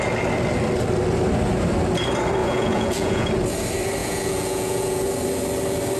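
Metal lathe running: a steady mechanical noise with a whining tone and a few sharp knocks.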